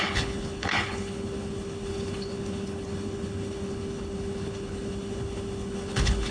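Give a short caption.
Kitchen knife slicing through a head of cabbage onto a cutting board.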